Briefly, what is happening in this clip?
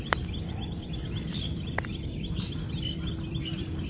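Outdoor ambience of birds chirping and calling in the distance over a steady low rumble of wind.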